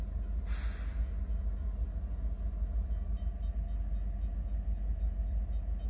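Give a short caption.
Diesel locomotives of a Union Pacific freight train passing at slow speed, engines running with a deep, steady low sound.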